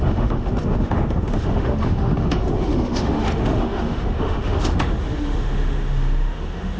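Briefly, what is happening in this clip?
Autocar/Heil front-loader garbage truck working.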